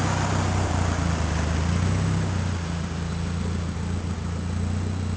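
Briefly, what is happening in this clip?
A car drives past close by on the road.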